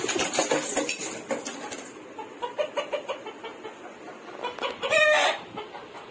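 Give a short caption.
Chickens clucking in quick runs of short, evenly spaced pulses.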